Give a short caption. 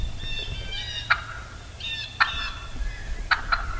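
Wild turkeys calling almost without pause: irregular volleys of sharp clucks mixed with yelping notes, the excited cutting of a hen turkey.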